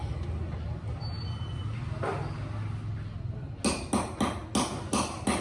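Hand hammer striking a part on a block, sharp blows about three a second starting near four seconds in. Before the blows there is a low, steady rumble.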